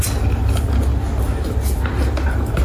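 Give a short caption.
Irregular rubbing and scraping sounds over a steady low rumble.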